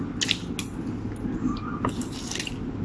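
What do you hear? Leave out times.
Metal spoons scooping and scraping through fried rice on takeaway wrapping, with a handful of short sharp clinks scattered through and faint chewing.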